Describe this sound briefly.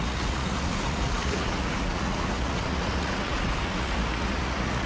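Steady rumble of wind on the microphone mixed with wet-road traffic noise while cycling in the rain.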